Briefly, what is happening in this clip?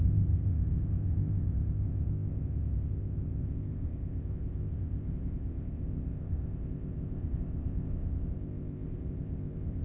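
Douglas DC-3's twin radial engines at takeoff power, heard inside the cabin over the wing: a loud, deep drone.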